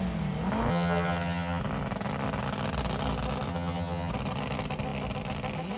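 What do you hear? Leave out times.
A racing car's engine revving up and down.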